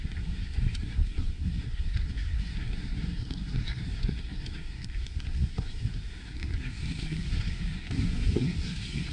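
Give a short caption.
Mountain bike riding down a dirt singletrack: knobby tyres rolling over dirt with a steady low rumble, and many small clicks and knocks as the bike rattles over roots and rocks.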